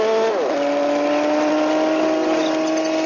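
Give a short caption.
Loud vehicle-engine sound.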